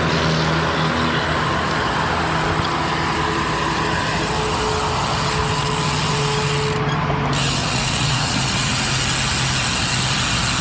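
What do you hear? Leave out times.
Road traffic: a motor vehicle's engine hum holds steady.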